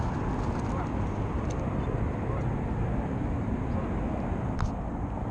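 Steady low rumble of freeway traffic from the overpasses above the pond, with one sharp click about four and a half seconds in.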